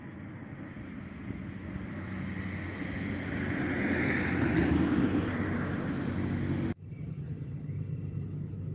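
A motor vehicle passing by: its engine and road noise swell gradually to a peak about four and a half seconds in, then cut off abruptly about six and a half seconds in.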